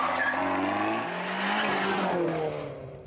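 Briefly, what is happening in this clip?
Small car pulling away hard, tyres squealing and engine revving.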